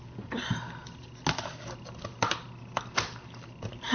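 Clear plastic takeout container lid being handled: a brief crinkle, then a string of sharp plastic clicks and snaps.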